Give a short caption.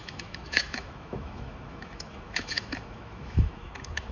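Short metallic clicks from a Remington pump-action shotgun as shells are pushed into its tube magazine, about a dozen at uneven intervals.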